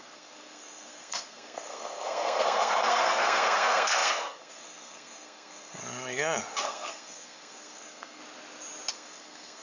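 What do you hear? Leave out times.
A click.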